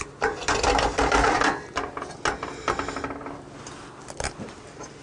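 Metal spoon scraping and clinking against a steel frying pan, scraping up the crisped fried rice stuck to the bottom, in a quick run of sharp scrapes for about the first two seconds. After that, softer scattered clicks and chewing as the rice is eaten.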